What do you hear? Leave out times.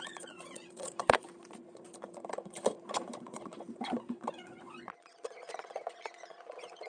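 Rapid clicks, taps and light rattles of a bicycle crankset and chain being handled as the crank arms are pulled out and refitted.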